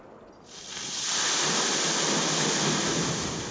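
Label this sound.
water tower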